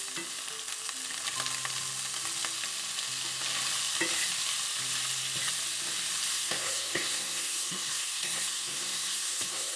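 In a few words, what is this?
frying food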